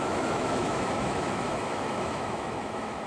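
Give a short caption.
Meitetsu 2000 series μSKY electric train passing through a station at speed without stopping.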